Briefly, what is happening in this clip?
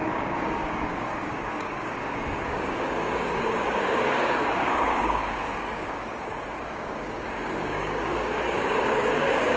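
Urban road traffic heard from a moving bicycle: cars and trucks running past.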